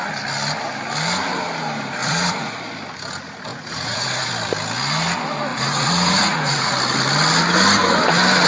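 Off-road jeep engine revving up and down again and again, its note rising and falling every second or so as the driver works the throttle to climb a steep rocky dirt track.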